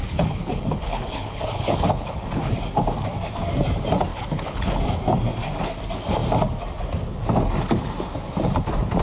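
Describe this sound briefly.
Wind buffeting the microphone and water rushing past the hull of a surf boat being rowed at race pace.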